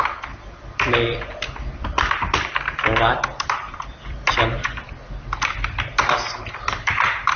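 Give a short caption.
Computer keyboard typing in uneven bursts of quick key clicks.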